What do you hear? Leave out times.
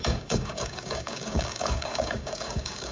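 Wire whisk beating thick, syrupy pecan pie filling in a glass mixing bowl: a steady run of wet stirring strokes with the whisk clicking against the glass.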